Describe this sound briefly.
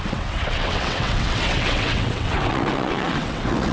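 Wind rushing over a camera microphone moving quickly downhill, mixed with the hiss and scrape of snowboard edges on snow.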